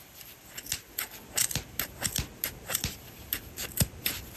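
Scissors snipping through the uncut yarn loops of a handmade pom-pom: a run of short, quiet snips starting about a second in, roughly three or four a second.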